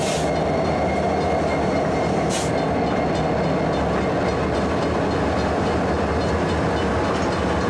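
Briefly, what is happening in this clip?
Diesel freight locomotives rolling past at close range, engines running with a loud, steady rumble.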